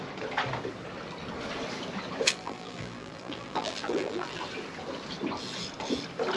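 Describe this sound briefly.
Water lapping and slapping against the hull of a drifting aluminium fishing boat, in uneven surges.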